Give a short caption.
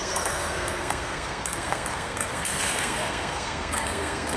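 Table tennis balls clicking off bats and tables.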